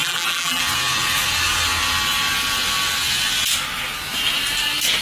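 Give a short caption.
Electric hair clippers buzzing steadily while cutting a customer's hair.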